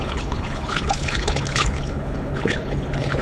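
Shallow river water splashing and dripping around a pike held in a landing net, with a bigger splash near the end as the fish kicks free on release.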